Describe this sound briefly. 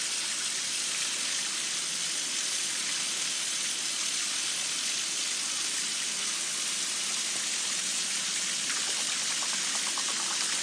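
Steady hiss of running water in a penguin pool.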